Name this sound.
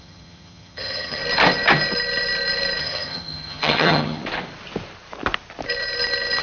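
telephone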